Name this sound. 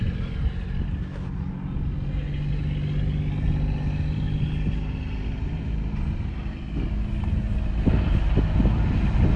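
diesel engine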